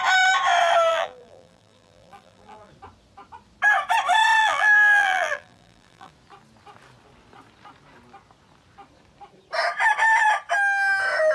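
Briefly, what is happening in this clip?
Roosters crowing in their pens.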